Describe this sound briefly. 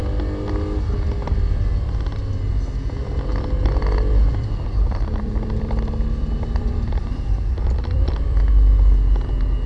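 Renault Clio V6's mid-mounted 3.0-litre V6 heard from inside the cabin under hard acceleration: the engine note climbs, drops back at each gear change and climbs again, and falls away where the car slows for corners. A constant low road rumble runs underneath.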